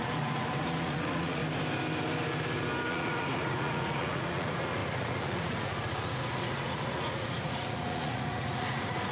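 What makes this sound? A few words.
freight train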